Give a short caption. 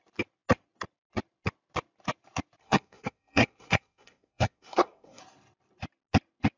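Wooden rolling pin whacking graham crackers in a zip-top plastic bag, crushing them to crumbs.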